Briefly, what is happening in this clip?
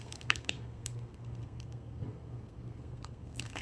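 Small plastic candy packet crinkling as it is handled and torn open.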